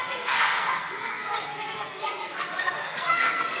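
Several children's voices calling and chattering as they play in a large gym hall.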